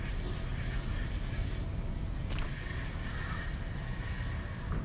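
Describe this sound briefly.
Steady low rumble of a car idling, heard from inside the cabin.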